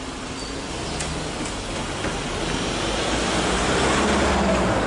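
Cars driving over a level crossing, the tyre and engine noise growing as one passes close by, loudest about four seconds in.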